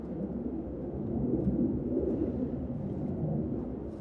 snowblowers, shovels, passenger plane on approach, Mt. Prospect, Illinois, Chicago, snow